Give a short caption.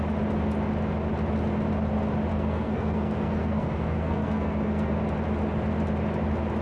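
Scania K124 coach's rear-mounted 12-litre six-cylinder diesel heard from inside the passenger cabin, cruising with a steady engine hum and constant road noise.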